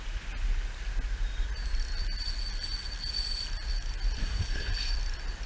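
Wind rumbling on the camera microphone, with a faint steady hiss. In the middle there is a thin, steady high whine for about three seconds.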